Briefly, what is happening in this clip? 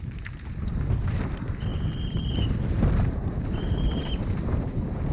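Helmet-camera audio of a downhill mountain bike descending at speed: wind buffeting the microphone and a constant rumble of tyres and suspension over rough dirt.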